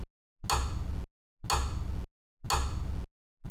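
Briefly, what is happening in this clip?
Timer's ticking sound.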